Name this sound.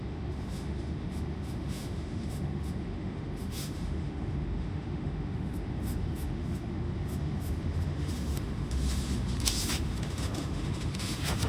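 pencil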